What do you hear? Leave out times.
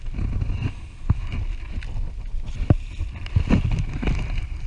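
Wind on the microphone and small waves slapping against the hull of a small skiff, with a few short sharp knocks along the way.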